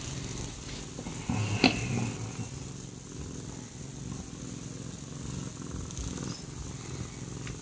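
A domestic cat purring faintly and steadily, with a brief click about one and a half seconds in.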